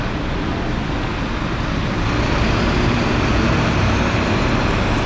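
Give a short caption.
Steady low background rumble and hiss, like road traffic noise.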